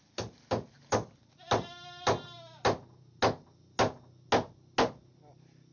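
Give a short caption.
Hammer driving nails through corrugated roofing sheets onto wooden rafters.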